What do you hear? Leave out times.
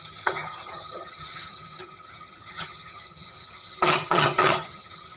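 A wooden spatula stirs and scrapes gram-flour-coated capsicum in a kadhai over a faint, steady sizzle.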